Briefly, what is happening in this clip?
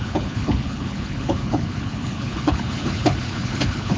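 A 5.7-litre V8 police Dodge Charger running, with a series of irregular clacks from the front end as the car rolls and brakes. The owner suspects a steering knuckle or wheel bearing.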